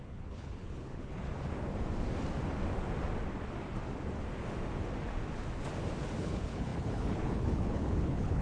午沙港, Beigan Township - Sound of the waves
Sound of the waves, Very hot weather, Small port
Zoom H6 XY
馬祖列島 (Lienchiang), 福建省 (Fujian), Mainland - Taiwan Border, 13 October 2014